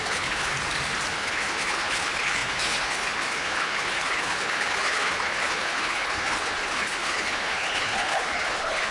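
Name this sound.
audience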